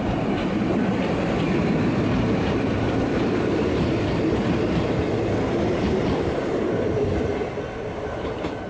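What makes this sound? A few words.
electric train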